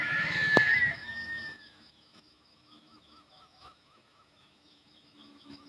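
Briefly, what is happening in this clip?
Rural field ambience before dawn: insects chirping steadily.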